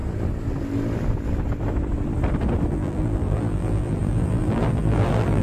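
Wind buffeting the microphone over the steady noise of a truck and traffic on the move, recorded from a vehicle driving close beside the truck.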